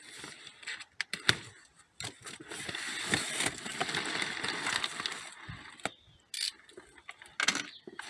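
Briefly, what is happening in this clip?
A cardboard box being opened and crumpled packing paper rustling and crackling as it is pulled out.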